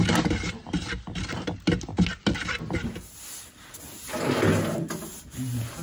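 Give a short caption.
A wooden stir stick scraping and knocking around the inside of a metal paint tin as paint is mixed, in an irregular run of scrapes and taps.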